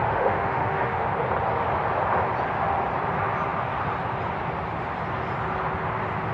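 Steady outdoor background noise with a faint, even hum.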